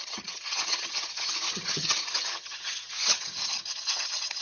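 German Shepherd puppy chewing and tugging at a plush bat chew toy: a continuous rustling of the fabric with small irregular clicks and snaps.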